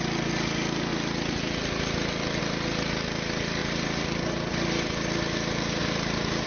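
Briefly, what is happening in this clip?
The small gasoline engine of a Hud-son walk-along portable bandsaw mill running steadily while the band blade is fed slowly through a fir log.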